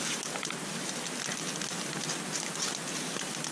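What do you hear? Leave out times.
A knife whittling a small piece of frozen Siberian cedar, giving short, irregular scraping clicks as thin shavings come off the tines of a carved fork.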